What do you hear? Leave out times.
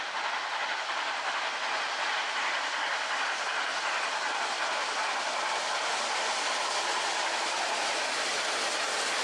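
Steam locomotives 3237 and 5917 approaching double-headed.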